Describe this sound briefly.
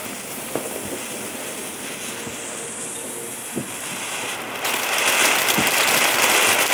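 TNT Giant Mystery Geyser ground fountain firework.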